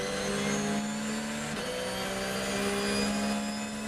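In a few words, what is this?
race car engine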